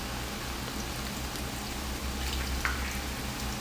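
Plantain slices frying in hot oil in a pan: a steady sizzle with small crackles and one sharper pop near three seconds in.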